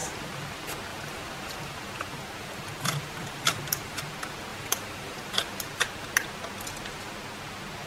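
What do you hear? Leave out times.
Scissors cutting a rubber balloon skin: quiet, scattered sharp clicks of the blades.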